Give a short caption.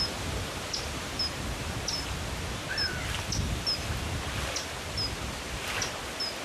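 Common kingfisher giving short, high-pitched call notes over a steady hiss.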